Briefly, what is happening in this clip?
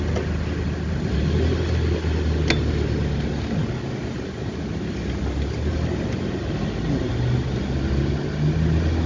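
Mitsubishi Electric inverter air conditioner's outdoor unit running with a steady low hum, its compressor stuck at low speed and not ramping up, which the technician gives as the cause of the weak cooling.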